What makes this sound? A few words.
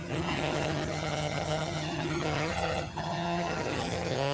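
sports car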